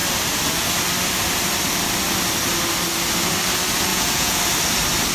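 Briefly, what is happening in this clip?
Steady rushing noise of a waterfall with a faint steady hum underneath.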